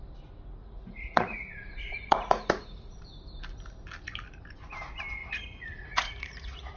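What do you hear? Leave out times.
Glass bowl set down on a wooden table and eggs knocked against it to crack them: a sharp knock.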